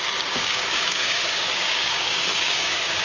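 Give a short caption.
A beef, vegetable and ramen noodle stir-fry sizzles loudly in a hot pan.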